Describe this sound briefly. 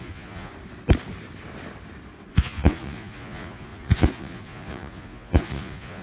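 Aerial fireworks launching and bursting overhead.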